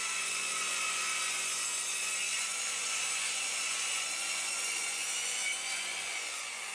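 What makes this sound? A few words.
circular saw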